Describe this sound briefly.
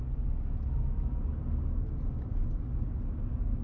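Car running, heard from inside the cabin: a quieter stretch with a steady low hum.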